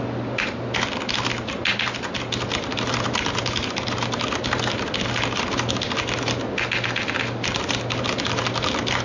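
Fast, continuous typing on a Das Keyboard Model S Professional mechanical keyboard with clicky key switches: a dense clatter of keystrokes with no pauses.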